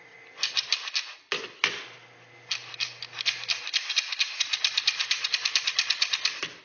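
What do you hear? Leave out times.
Wooden beads of an old abacus clicking as they are flicked along the rods against each other and the frame, in irregular runs of small clicks with a few sharper clacks.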